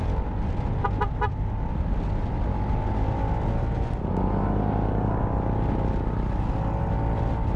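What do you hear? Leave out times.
Motorcycle riding on the road, with a steady engine and wind rumble into the helmet-mounted microphone.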